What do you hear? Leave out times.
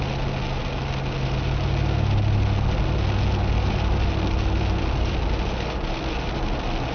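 Vehicle driving on a wet road, heard from inside the cabin: a low engine drone that comes and goes in long stretches over a steady hiss of tyres on wet pavement.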